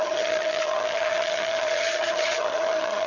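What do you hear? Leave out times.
Milling machine's end mill cutting an aluminium block under coolant spray, steady with a held high tone.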